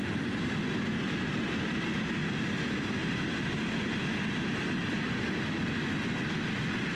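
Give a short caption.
Empty open-top hopper cars of a freight train rolling past close by: a loud, steady rumble and rattle of steel wheels on the rails.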